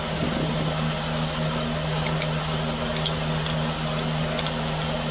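Steady low machine hum, with a few faint clicks about halfway through.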